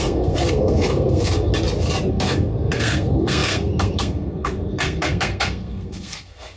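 Steel brick trowel scraping and scooping wet mortar in a bucket, a quick run of rasping strokes about three a second over a low steady rumble. The strokes die away near the end.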